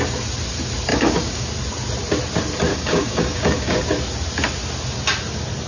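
Fries frying in a commercial deep fryer, a steady hiss of bubbling oil over a low hum. There is a sharp knock about a second in, a run of quick clicks and knocks in the middle, and one more knock near the end.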